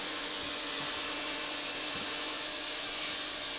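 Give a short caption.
Handheld hair dryer blowing steadily: a constant rush of air over a steady motor hum.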